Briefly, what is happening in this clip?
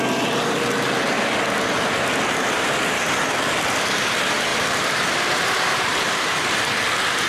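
Model freight cars' metal wheels rolling and clattering along three-rail track as the train passes close by, a steady loud clatter.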